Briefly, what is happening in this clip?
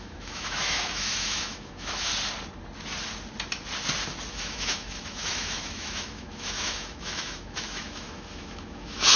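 Thin plastic carry bag crinkling and rustling in fits and starts as it is handled and folded.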